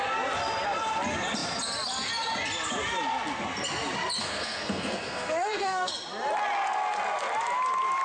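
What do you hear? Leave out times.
A basketball bouncing on a hardwood gym floor under many voices from the crowd, all ringing in a large gym.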